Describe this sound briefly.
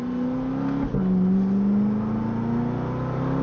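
Corvette C8 E-Ray's 6.2-litre V8 through a Valvetronic Designs titanium exhaust with the valves open, heard from inside the cabin.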